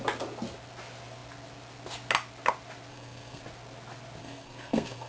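A steady low hum under a few short, sharp clicks and knocks, the loudest two close together about two to two and a half seconds in and another near the end.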